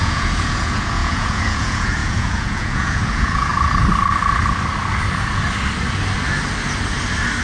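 Steady hum of distant motor traffic, with one vehicle's engine tone swelling louder about three and a half seconds in.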